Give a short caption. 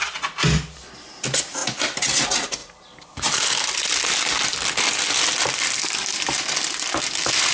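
Packaging being handled during an unboxing: a few knocks and rattles.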